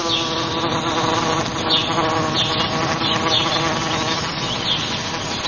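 A steady insect buzz, like a fly, that thins out near the end, with a few short, faint, high chirps above it.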